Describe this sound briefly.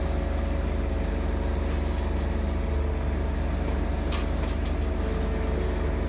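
Mini excavator's diesel engine running steadily.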